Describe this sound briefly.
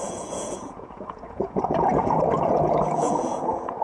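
Scuba diver breathing through a regulator underwater: a short hiss on each inhale.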